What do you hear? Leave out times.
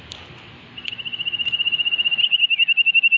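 Common iora (cipoh) singing.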